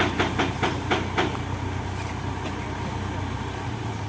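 Hydra mobile crane's diesel engine idling steadily. A run of light clicks, about four a second, comes in the first second and a half, and one more click near the end.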